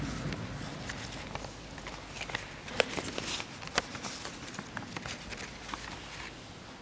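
Sheets of paper being handled and shuffled at a lectern, with faint rustling and a string of small clicks and knocks, busiest in the middle.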